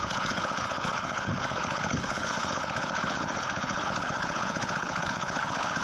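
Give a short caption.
Engines of a site concrete mixer and its material-hoist winch running steadily with a fast rattling pulse.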